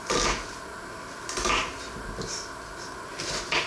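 Small knife cutting through an onion on a wooden cutting board: three short crisp cuts, about one every second and a half, the last two ending in a sharper tap of the blade on the board.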